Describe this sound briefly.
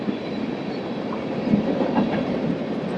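Freight cars rolling past at close range: a steady rumble of steel wheels on rail with a rapid clickety-clack.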